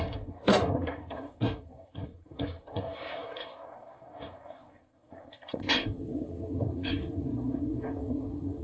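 A front door being unlatched and opened: crisp latch clicks about five and a half and six and a half seconds in over a steady low room hum. Before that, a sharp knock about half a second in and a few faint scattered knocks on near silence.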